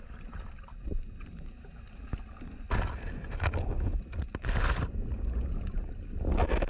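Underwater camera audio: a low, muffled rumble of water moving around the camera housing, with a few louder rushing swells and scattered faint clicks.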